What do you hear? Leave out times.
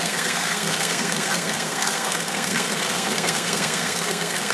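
Bath bomb fizzing quickly in bathwater, held just below the surface: a steady hiss of bubbles.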